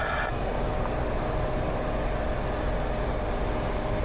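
Jet engines of a taxiing Boeing 737 running at idle: a steady rumble and hiss with a faint steady hum.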